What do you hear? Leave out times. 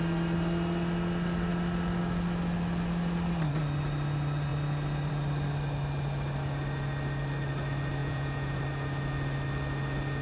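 Kawasaki Z900 inline-four engine running under way, heard from the rider's seat.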